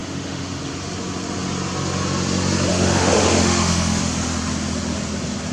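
A motor vehicle going past: a low engine hum and road noise swell to their loudest about three seconds in, then fade.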